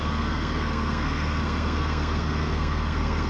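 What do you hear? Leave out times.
Cessna 152's four-cylinder Lycoming O-235 engine and propeller droning steadily in flight.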